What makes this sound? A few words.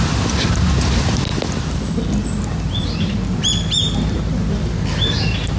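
wood fire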